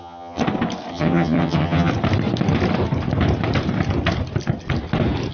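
Aerial fireworks shells bursting in rapid succession: a dense barrage of bangs and crackles begins about half a second in and runs on without a break, thinning out near the end.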